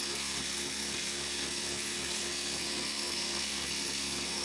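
HP 2564 line printer printing a self-test pattern at 600 lines per minute: a steady, continuous mechanical running sound.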